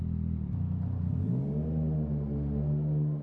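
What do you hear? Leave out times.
Yamaha XSR900's three-cylinder engine under way, heard from the rider's seat.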